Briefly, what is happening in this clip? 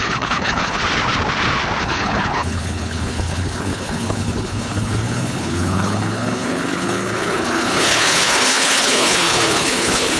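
Car engines running hard at speed, their pitch climbing and dropping as they rev and change gear, over a heavy rush of wind and road noise.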